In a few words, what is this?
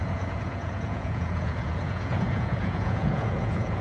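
tank engine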